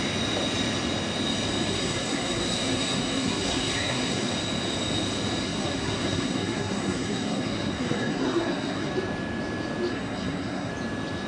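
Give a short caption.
Queensland Rail electric multiple-unit train at a platform: a steady electrical whine of several high tones over a continuous rumble and hum.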